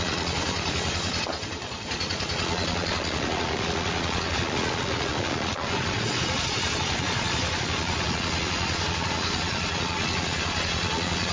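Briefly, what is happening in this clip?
Portable log sawmill running under its engine, the blade sawing lengthwise through a log with a steady loud hiss.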